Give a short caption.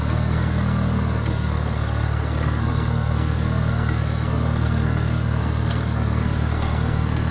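Case 580 Super H backhoe loader's diesel engine idling steadily.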